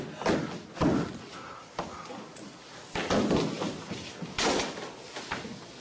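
A stabbed man collapsing onto a wooden stage floor: several heavy thumps and slams, the loudest a little before 4.5 seconds in, mixed with loud wordless cries and groans.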